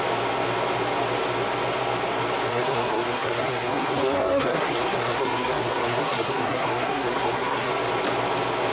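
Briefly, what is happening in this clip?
A steady mechanical hum of room machinery runs throughout.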